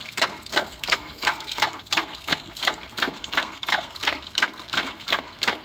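Electric toy water gun firing in rapid-fire mode: a steady run of quick shots, about three a second, each spurt of water hitting a plastic bucket of water.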